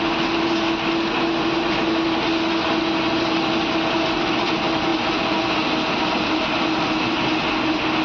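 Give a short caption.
Tata bus engine running steadily at cruising speed, heard from inside the driver's cab.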